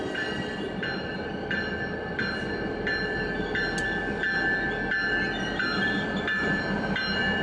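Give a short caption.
Locomotives led by an NJ Transit GP40PH-2 diesel approach and pass slowly, growing steadily louder.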